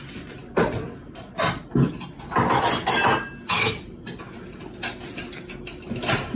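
Eating by hand: scattered short clicks and smacks of chewing and of fingers on a ceramic plate of fish and rice, busiest in the middle, with a short hum near the end.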